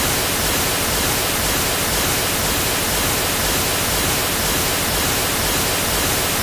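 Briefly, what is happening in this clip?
Loud, steady static hiss, heavier in the treble than the bass, with nothing else heard in it.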